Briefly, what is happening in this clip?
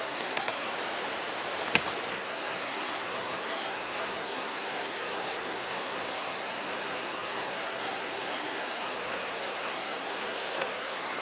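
Steady rush of a mountain creek running high after a day of rain.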